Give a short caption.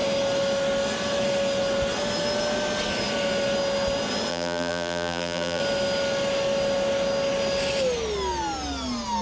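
Ridgid portable wet/dry shop vacuum, fitted with its narrow detailing-kit hose, switched on and running with a steady high motor whine.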